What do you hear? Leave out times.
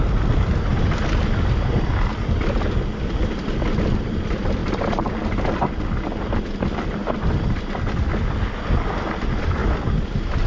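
Wind rushing over a chest-mounted GoPro microphone during a mountain bike descent, with tyre noise on the trail and many short rattles and knocks from the bike over rough ground.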